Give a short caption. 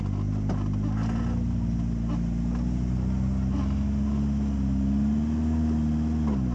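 Off-road rock-crawler buggy's engine running and revving up and down in repeated swells.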